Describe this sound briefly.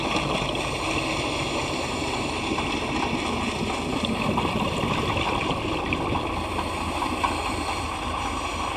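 Muffled rushing and gurgling of water heard underwater.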